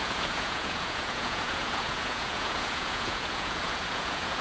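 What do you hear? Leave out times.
Creek water rushing over rocks, a steady hiss.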